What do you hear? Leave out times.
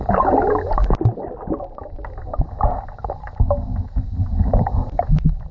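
Muffled underwater sound, heard through a submerged camera's housing: a steady low rumble and gurgling of water, dotted with scattered short clicks and knocks.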